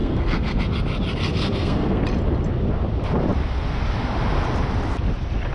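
A large serrated knife sawing back and forth through bait against a flat rock: a quick run of about ten rasping strokes, starting about half a second in. Strong wind buffets the microphone and surf washes throughout.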